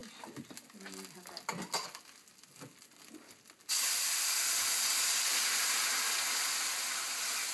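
Wine poured into a hot skillet of chicken drippings, deglazing it: a sudden loud sizzling hiss with steam starts about halfway in and slowly dies down.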